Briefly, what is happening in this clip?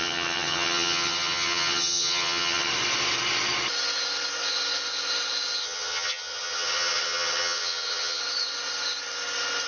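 Vertical band saw running steadily, its blade cutting through blocks of wood.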